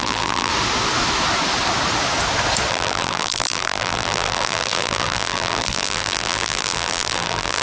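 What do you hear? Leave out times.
A hiker walking on a forest trail.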